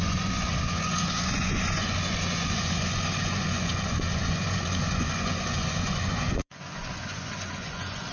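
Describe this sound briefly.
Rice combine harvester's engine running steadily at a distance, a low hum over a haze of field noise.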